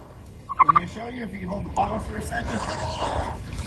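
A domestic tom turkey gobbling faintly, beginning about a second in.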